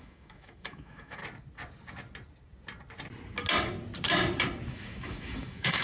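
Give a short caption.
Socket ratchet clicking in short rapid runs, with pauses between, as spark plugs are turned back into the cylinder head of a Willys CJ-2A's flathead four-cylinder engine.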